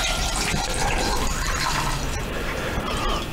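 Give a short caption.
Chicken broth pouring from a stainless steel pot through a fine mesh strainer into a bowl: a faint, steady trickle of liquid.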